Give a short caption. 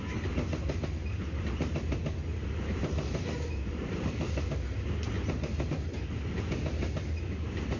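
Loaded coal hopper cars of a freight train rolling past close by: a steady, heavy rumble and clatter of steel wheels on the rails.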